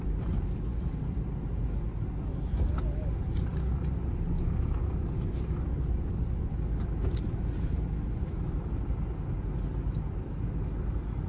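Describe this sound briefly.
Mitsubishi Pajero's diesel engine idling with a steady low rumble, heard from inside the cabin as the SUV creeps slowly forward.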